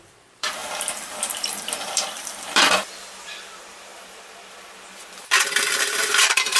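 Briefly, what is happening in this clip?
A brush scrubbing a rusty, painted horseshoe in a stainless steel sink with cleaning agent and water.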